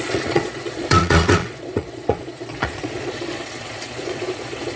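Wooden spoon stirring a thick doro wat stew in a stainless steel pot, with a wet, squelching stir throughout. About a second in there are three quick loud knocks of the spoon against the pot, then a few lighter clicks.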